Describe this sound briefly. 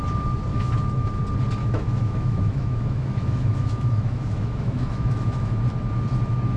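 Steady low drone inside a parked airliner's cabin.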